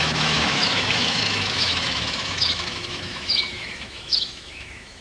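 Wheeled excavator's diesel engine running, then fading away and dying over the first three seconds or so. A bird then chirps in short falling chirps, about one a second.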